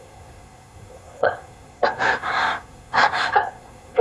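A woman gasping for breath: a sharp click about one and a half seconds in, then two heavy, breathy gasps, the second shorter.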